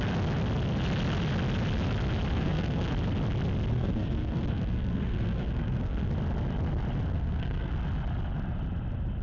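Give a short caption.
Airbus A321 jet engines at takeoff thrust during the takeoff roll: a loud, steady rush of engine noise.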